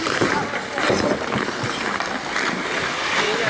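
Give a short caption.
Outdoor rink hockey play: skate blades scraping on the ice, with occasional sharp clacks of sticks and puck, and players shouting indistinctly across the rink.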